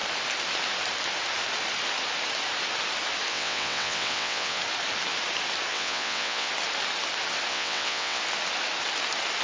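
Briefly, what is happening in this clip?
Heavy summer rain pouring down steadily: a dense, even hiss of falling rain with a few sharper drop ticks.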